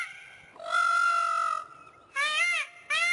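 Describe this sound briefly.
Indian peafowl (peacock) calling over and over.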